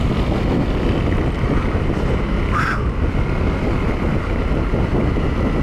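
Honda CRF250L single-cylinder engine running steadily at road speed, mixed with heavy wind buffeting on the helmet-camera microphone.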